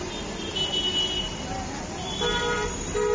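A vehicle horn honks twice near the end, each toot under a second long. Underneath runs the steady hiss of batter frying in a wide pan of hot oil.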